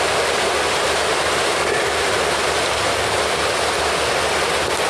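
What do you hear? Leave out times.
Rushing river water over rapids: a steady, even hiss of flowing water.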